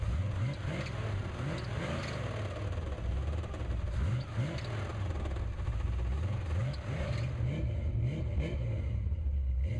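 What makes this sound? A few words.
car engine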